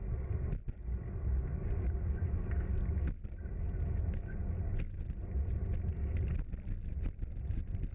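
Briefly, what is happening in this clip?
Wind buffeting the microphone of a bicycle-mounted action camera while riding, a loud steady low rumble mixed with tyre noise on the pavement.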